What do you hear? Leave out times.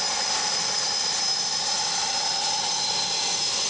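Blue Angels F/A-18 jet taxiing, its twin jet engines running with a steady high whine over a loud rush.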